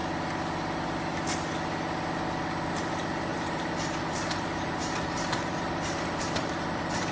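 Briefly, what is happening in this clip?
Automatic four-wheel bottle capping machine and conveyor running: a steady mechanical hum made of several steady tones, with frequent sharp clicks in irregular clusters.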